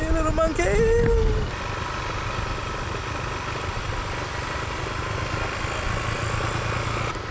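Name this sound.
vehicle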